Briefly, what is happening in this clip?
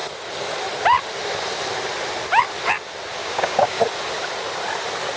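Northern elephant seals calling: a string of short yelps that slide upward in pitch, about eight of them, some in quick pairs, over a steady wash of surf.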